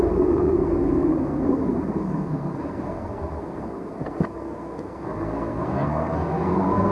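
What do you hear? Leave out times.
Car engine and tyre noise heard from inside the cabin.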